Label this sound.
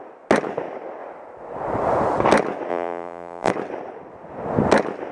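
rifle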